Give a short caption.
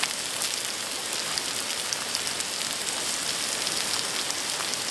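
Pork belly and enoki mushrooms sizzling on a hot griddle pan: a steady hiss of frying fat with fine crackling.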